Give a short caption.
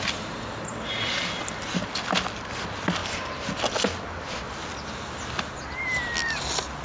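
Footsteps on dry leaf litter, with several sharp separate clicks or snaps spread through.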